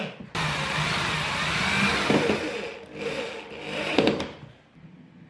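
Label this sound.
electric drill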